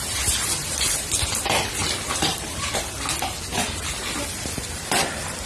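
Handling noise of a folding dog wheelchair's aluminium frame: irregular rustling with several sharp clicks and knocks, the loudest about one and a half seconds in and again about five seconds in.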